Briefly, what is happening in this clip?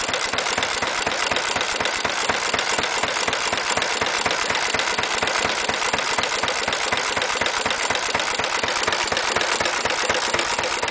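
Lion D Type stationary engine of about 1924, a single-cylinder, throttle-governed petrol/paraffin engine, running steadily with an even, rapid exhaust beat.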